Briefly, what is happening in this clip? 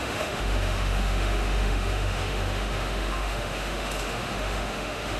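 Steady rain falling on a puddle and wet ground, with scattered drop ticks.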